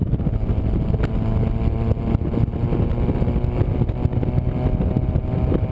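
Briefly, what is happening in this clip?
Austin-Healey Frogeye Sprite Mk1's 1290 A+ engine through a single-box RC40 exhaust, pulling up through the gears: the note climbs in pitch, breaks briefly at each of three upshifts, and climbs again. Wind and road noise rush over the open cockpit throughout.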